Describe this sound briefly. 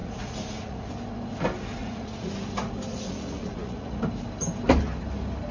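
Bakery kitchen sounds: a steady machinery hum under scattered sharp metal clanks and knocks as loaf tins are handled and loaded into a deck oven.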